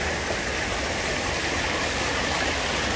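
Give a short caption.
Small rocky stream running over stones: a steady rush of water that grows slowly louder.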